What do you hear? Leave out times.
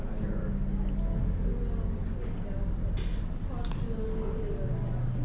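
Café table sounds: a steady low hum with voices in the background and a few short clinks of glass and crockery.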